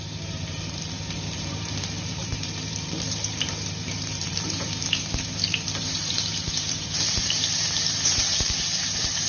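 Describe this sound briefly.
Halved red onions, tomatoes and chillies sizzling in hot oil in a non-stick wok, the frying hiss growing louder as more pieces go in. A few short knocks as pieces are set down in the pan.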